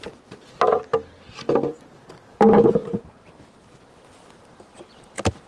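Wooden beehive boxes and equipment being handled: three heavy hollow knocks and scrapes in the first half, then two sharp clicks near the end, with bees buzzing faintly.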